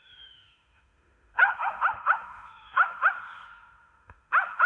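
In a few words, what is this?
dog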